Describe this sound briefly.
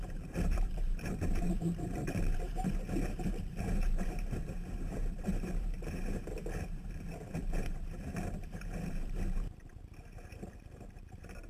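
Water slapping and rushing along the hull of a Sunfish sailboat under way, with irregular splashes.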